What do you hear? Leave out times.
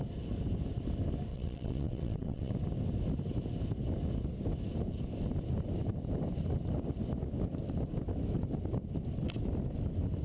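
Steady, muffled rumble of wind buffeting an action camera's microphone, mixed with road and drivetrain noise from a fixed-gear bicycle ridden at racing speed.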